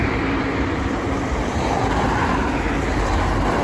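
Road traffic: cars passing close by on a town road, a steady mix of engine and tyre noise with a low rumble.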